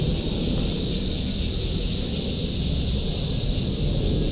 范姜祖堂, Xinwu Dist., Taoyuan City - Walking in the old house
Walking in the old house, traffic sound, Cicada cry, The plane flew through
Xinwu District, Taoyuan City, Taiwan, 26 July 2017